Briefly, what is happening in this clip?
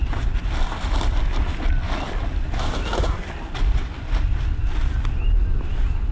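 Deep continuous rumble of an erupting Kilauea lava fissure.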